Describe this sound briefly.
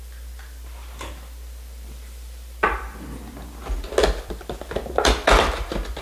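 Plastic wrapping and foil card-pack wrappers crinkling and tearing as a Panini Prizm hobby box of football cards is opened and its packs ripped open.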